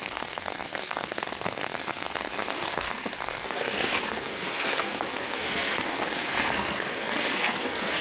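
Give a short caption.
Muddy floodwater rushing over a road and into orchards.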